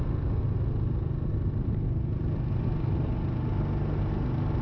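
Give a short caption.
Single-cylinder 650 cc dual-sport motorcycle engine running at a steady cruise while riding, with wind and road rush over the microphone.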